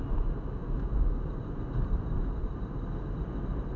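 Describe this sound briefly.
Steady low rumble of a car driving along a road, heard from inside the cabin: engine and tyre noise at cruising speed.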